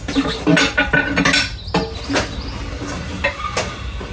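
Manual tire changer being worked by hand: sharp metal clanks and scrapes of the steel mount/demount bar against the machine's head and the wheel, several in the first two seconds, then a few lighter clicks.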